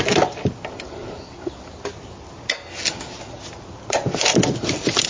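Sharp metal clicks and clinks from locking pliers and a 14 mm socket as they are adjusted and clamped on an alternator mounting bushing to press it out. There are a few clicks near the start, a single one in the middle, and a quick cluster in the last two seconds.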